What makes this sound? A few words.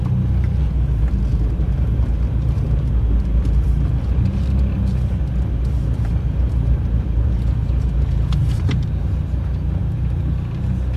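car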